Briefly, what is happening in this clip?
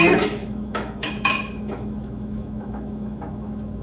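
Light clinks and taps of dishes and kitchen utensils being handled: a handful of short, separate knocks over a faint steady hum.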